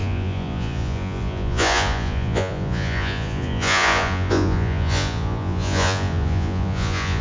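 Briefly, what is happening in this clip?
Steel trowel scraping and slapping wet cement mortar on a mortar board and from a plastic bucket while joints under granite stair treads are packed.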